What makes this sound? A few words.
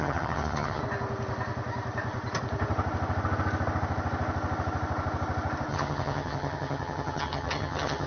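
engine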